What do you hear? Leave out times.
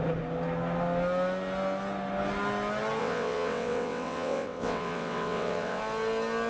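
Car engine heard from inside the car on a circuit lap, its pitch climbing under acceleration and dropping sharply at a few gear changes, with slower falls where it eases off for corners.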